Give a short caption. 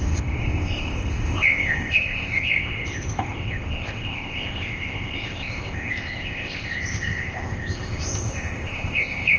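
Songbirds chirping and singing, with many short, high calls and trills overlapping throughout, over a low steady background rumble.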